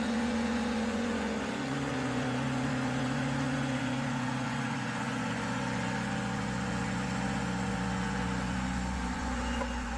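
Old marine diesel engine in a sailboat running steadily at idle, freshly revived after sitting unused for years.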